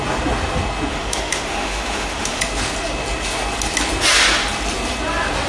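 Scattered sharp clicks from the light bar's handheld control box as its buttons are pressed, with one short hiss about four seconds in.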